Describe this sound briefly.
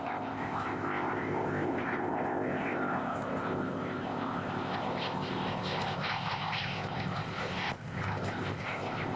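P-51 Mustangs flying past with their Packard-built Rolls-Royce Merlin V-12 engines running, a steady propeller drone.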